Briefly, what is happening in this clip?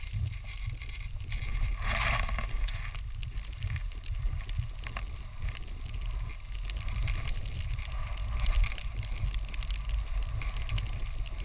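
Snowboard sliding through fresh powder snow.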